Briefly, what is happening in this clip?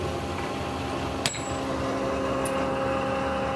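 Electric-motor-driven abrasive grinding wheel grinding a steel axe head, a steady whine and scraping that breaks off and returns many times as the steel is pressed to the wheel and lifted away.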